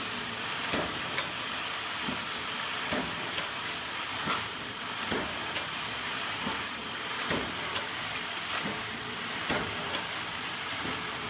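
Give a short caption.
Automatic bolt-forging line with induction heating running.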